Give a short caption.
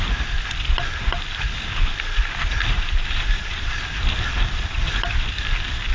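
Mountain bike ridden over a dirt singletrack, heard from the bike itself: a steady low rumble of tyres on dirt and wind noise, with sharp metallic clinks of the bike now and then, about eight of them.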